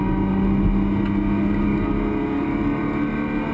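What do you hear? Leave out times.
Race car's engine heard from inside the stripped, roll-caged cockpit, running loud under load on track. Its pitch climbs and falls repeatedly as it accelerates, shifts and slows, with road and wind noise beneath.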